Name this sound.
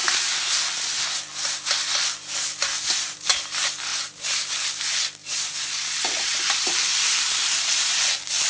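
stir-frying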